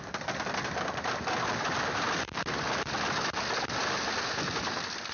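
Firecrackers packed into a burning Ravana effigy going off together: a loud, dense crackle of rapid pops over a hiss of sparks. It starts suddenly and eases a little near the end.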